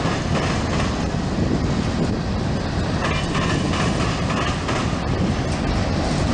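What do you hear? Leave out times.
Freight train of loaded covered hopper cars rolling steadily past, a continuous rumble of steel wheels on rail with repeated clacks as the wheelsets cross rail joints.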